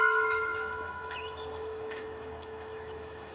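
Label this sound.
bell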